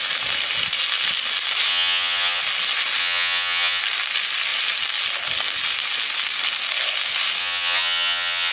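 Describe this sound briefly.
Whole octopus sizzling on a stone slab heated over a wood fire.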